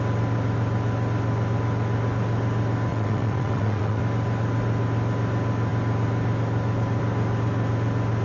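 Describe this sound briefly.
Motorboat engine running steadily at cruising speed, a constant low drone with a faint steady high whine, over an even hiss of water and wind rushing past the hull.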